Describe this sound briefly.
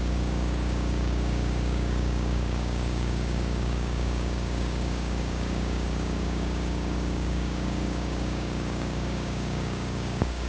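Steady electrical mains hum with hiss in an old tape recording.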